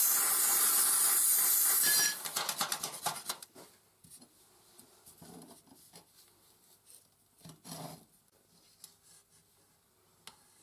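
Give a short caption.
Steel bar and plate clinking on a steel workbench.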